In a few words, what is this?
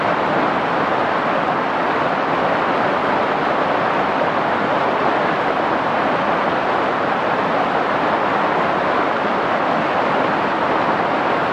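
river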